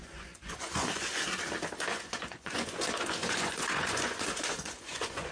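Crinkling and rustling of packaging as in-shell salted peanuts are handled, a dense run of small crackles that is loudest in the middle and dies down near the end.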